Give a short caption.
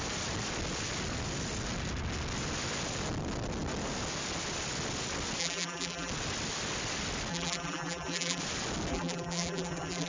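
Steady rush of wind buffeting the camera microphone on a BMW R1200 Adventure motorcycle at road speed, with the engine not picked out.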